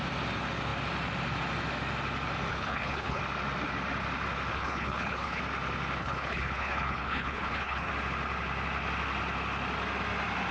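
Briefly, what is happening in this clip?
Engines of several vintage farm tractors running as a line of them drives up and past.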